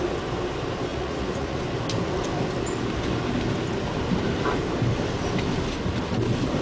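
Amtrak Silver Meteor passenger train running at speed, heard from inside the coach: a steady rumble of wheels on rail with a few faint clicks and knocks.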